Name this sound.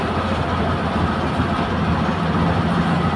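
clutch parts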